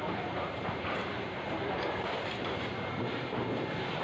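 Steady market background noise with a few sharp knocks, the loudest about halfway through: a steel cleaver chopping through a stingray onto a round wooden chopping block.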